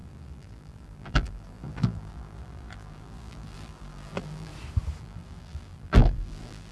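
Car passenger door clicking open, a person climbing in with a few knocks and some rustling, then the door shutting with a heavy thump near the end, the loudest sound.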